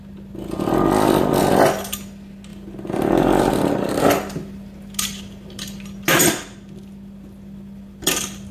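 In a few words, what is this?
pastry wheel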